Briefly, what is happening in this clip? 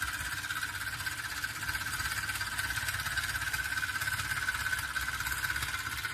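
Homemade copper-pipe model steam engine with a Mamod engine running steadily on a gas burner: a continuous hiss and a fast, even beat, with a steady high tone throughout.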